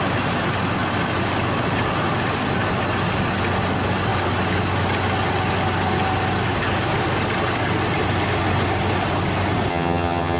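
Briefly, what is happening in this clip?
Kubota DC70 combine harvester running steadily while it cuts rice: its diesel engine makes a constant low hum under the clatter of the cutting and threshing machinery.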